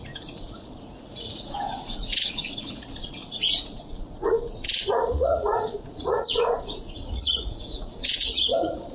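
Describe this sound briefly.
Garden birds calling, with many short, high chirps and whistles scattered throughout.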